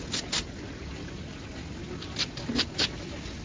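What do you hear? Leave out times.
Aerosol spray-paint can sprayed in short bursts onto a bicycle frame, about a dozen brief hisses in clusters.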